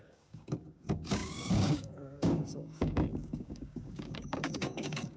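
A metal bracket being wrenched loose overhead by hand: a straining squeal about a second in, then a quick run of clanking knocks and rattles as it works free.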